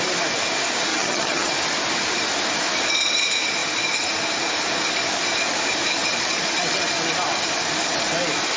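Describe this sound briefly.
Glass bottle labeling line running: a steady mechanical clatter from the conveyor and labeler, with glass bottles clinking against each other and a faint, steady high whine that fades in and out.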